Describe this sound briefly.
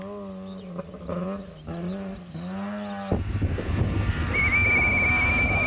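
Opel Astra GSi rally car driven hard, its engine revving up and dropping back through gear changes.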